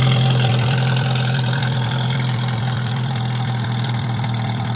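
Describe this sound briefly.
Jeep Wrangler YJ's 2.5-litre fuel-injected four-cylinder engine idling steadily just after a cold start, with an almost diesel-like note.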